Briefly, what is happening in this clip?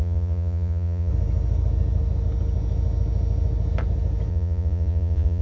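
Jaguar XF's engine idling steadily: a low, even rumble with a constant hum above it.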